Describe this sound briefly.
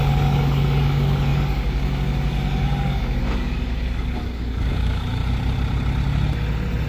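Diesel tractor engines running under load while hauling fully loaded sand trolleys.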